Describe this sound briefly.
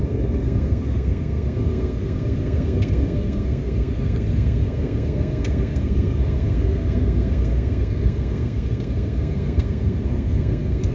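Jet airliner cabin noise on final approach and landing.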